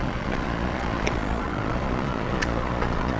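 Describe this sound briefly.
City street ambience: a steady, even wash of noise with a low rumble that slowly grows louder.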